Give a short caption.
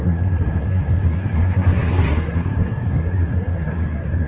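Car cabin noise while driving slowly: a steady low rumble of engine and tyres.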